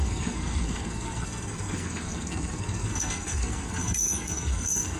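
Tractor's diesel engine idling with a low, steady throb. Three short, sharp clinks come in the second half, the loudest a little after four seconds in.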